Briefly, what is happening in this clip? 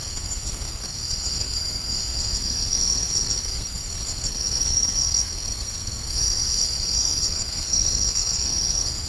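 A night chorus of insects, several overlapping high-pitched trills that go on and off, over a low steady rumble.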